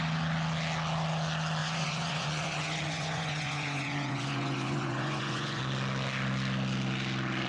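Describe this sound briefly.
Supermarine Spitfire's Rolls-Royce Merlin V12 engine and propeller running loud and steady.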